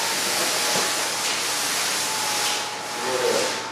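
The battery-powered blower fans of inflatable T-Rex costumes are running: a steady hiss of rushing air with a faint steady whine beneath it.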